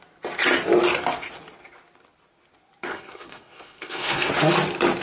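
Packaging being handled: a small cardboard box and plastic wrap rustling and crinkling, in a short stretch and then a longer one of about three seconds.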